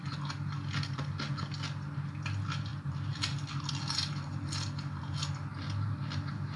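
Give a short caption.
A person chewing and crunching a mouthful of papaya salad and rice noodles, with irregular short wet clicks and crunches. A steady low hum runs underneath.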